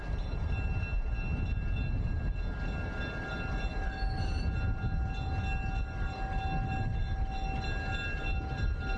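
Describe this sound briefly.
EMD F3A diesel locomotive's engine running, a loud steady low rumble with a steady whine of several tones over it.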